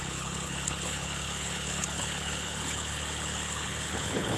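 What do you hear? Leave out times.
Vehicle driving on an unpaved gravel road.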